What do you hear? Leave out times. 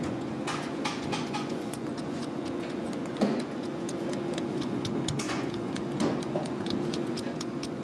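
Commercial kitchen background: a steady hum of running equipment, with scattered clicks, knocks and light clatter throughout.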